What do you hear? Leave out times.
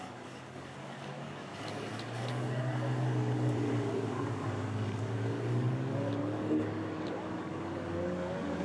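A high-revving car engine accelerates through the gears, its pitch climbing and dropping sharply at two upshifts.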